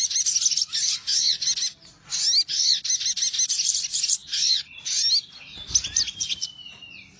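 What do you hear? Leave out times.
Male olive-backed sunbird (sogok ontong, sriganti) singing in an agitated, aggressive bout. It gives long, rapid, high-pitched trills and chatter with short down-slurred notes, in repeated bursts broken by brief pauses.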